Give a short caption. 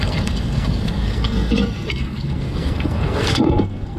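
Wind rumbling on the microphone, with knocks and scrapes of a heavy cast iron manhole cover being handled and set back over its opening.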